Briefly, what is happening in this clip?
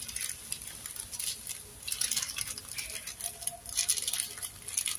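White rice-wrapping paper rustling and crinkling faintly in short, irregular rustles as it is folded by hand around a portion of fried rice.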